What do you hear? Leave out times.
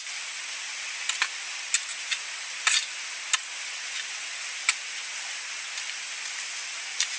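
Steady rush of a small stream.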